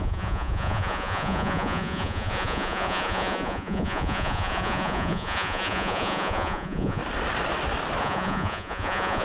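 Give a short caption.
Alpine skis (Salomon S/Force) carving turns on firm, chopped-up piste snow.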